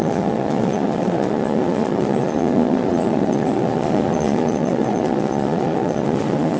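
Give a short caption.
Steady running rumble of a moving city bus, heard inside the cabin: engine and road noise with faint shifting engine tones.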